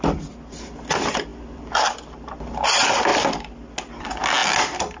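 Funko Pop box being opened by hand and its clear plastic insert slid out: a click near the start, then four short bursts of cardboard and plastic rustling and crinkling about a second apart, the longest around the middle.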